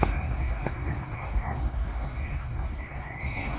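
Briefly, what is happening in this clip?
Garden ambience: a steady high insect drone with faint, scattered bird chirps and a low rumble underneath.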